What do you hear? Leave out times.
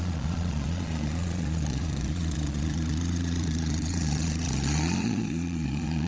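Sports car engines as cars pull in at low speed. An engine runs steadily.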